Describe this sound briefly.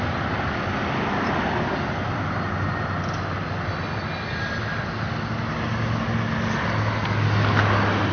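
Freight train pulling away down the line.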